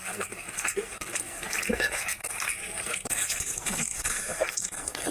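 Close-miked wet eating sounds: fingers squelching through chicken feet in curry gravy, with mouth chewing and smacking, making an irregular run of small clicks and squishes.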